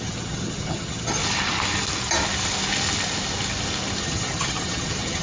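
Cornflake-coated chicken strips deep-frying in hot oil: a quiet, steady sizzle with a few faint pops.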